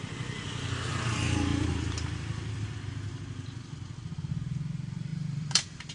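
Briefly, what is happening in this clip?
Motorcycle engine running, its sound swelling and easing a few times.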